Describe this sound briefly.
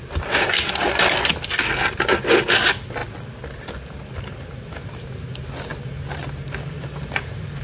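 Metal chain strap of a leather wallet-on-chain clinking and scraping against the pebbled leather as it is handled and tucked inside the wallet.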